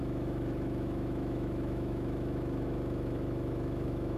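An engine idling steadily, a constant pitched hum with even firing pulses and no change in speed.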